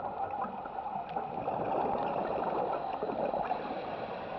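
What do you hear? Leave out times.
Scuba diver's regulator breathing heard through an underwater camera housing.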